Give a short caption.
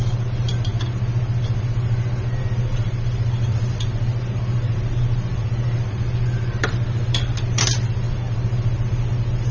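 A steady low hum.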